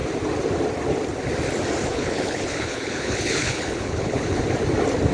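Wind buffeting the microphone over the steady wash of sea surf against rocks, with a brief louder hiss about three seconds in.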